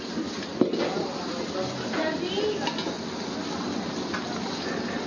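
Beaten egg sizzling in hot oil in an iron wok while a long metal ladle scrapes and knocks against the wok, with one sharp clank about half a second in.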